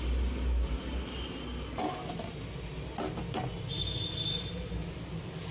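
Metal wire spider strainer clinking against the frying pan and a plate as a fried chicken wing is lifted out and set down: three sharp clicks, the last two close together.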